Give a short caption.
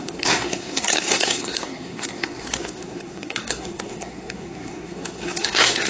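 Clear plastic zip-top bag of soft plastic fishing lures crinkling as it is handled, in irregular bursts.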